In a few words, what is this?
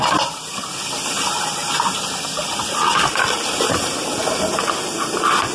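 rotisserie basket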